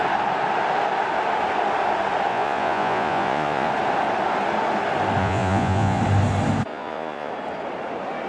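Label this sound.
crowd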